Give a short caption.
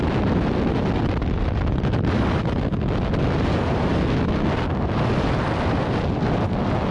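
Freefall airstream rushing over a skydiver's helmet-mounted camera microphone: a steady, unbroken wind roar.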